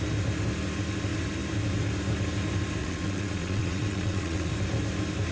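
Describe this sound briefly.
Yamaha jet boat's four-stroke engine running steadily at a fast idle of about 2,500 RPM, held there in no-wake mode so that fogging oil can be sprayed into its throttle body for winter storage.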